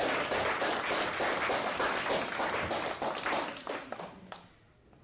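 Audience applauding: many hands clapping at once, dying away about four and a half seconds in.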